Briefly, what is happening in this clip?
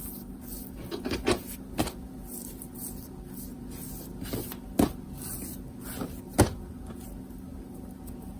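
Hands rolling a sheet of bread dough into a log on a plastic cutting board.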